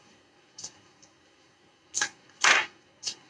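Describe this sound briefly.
Eating noises at a table: a string of short sharp clicks and taps from cutlery and takeaway containers.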